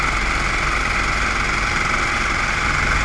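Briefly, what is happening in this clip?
Steady, even hum of a camera drone's electric motors and spinning propellers in flight, with a single sharp click late on.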